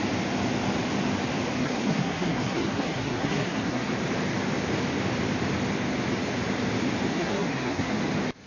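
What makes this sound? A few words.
river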